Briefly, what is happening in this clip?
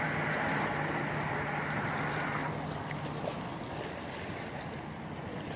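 Wind buffeting the microphone over choppy water lapping against the rocks below a seawall, with a low hum that comes and goes.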